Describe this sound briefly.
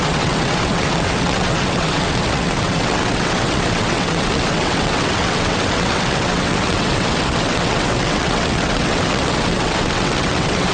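Vehicle driving on a dusty dirt road, heard through a camera mounted on it: a loud, distorted rush of wind and road noise with a steady engine hum underneath.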